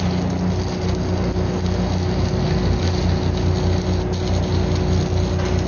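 Electric arc welding on steel bar-joist bridging: the arc crackles steadily, starting with a sharp strike at the very beginning and cutting off abruptly near the end. A steady, pulsing low rumble runs underneath.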